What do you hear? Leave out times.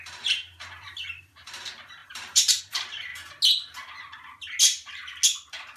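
Budgerigars chattering and warbling without a break, with many sharp chirps and squawks: the excited calls of budgies in the breeding season, during courtship and mating.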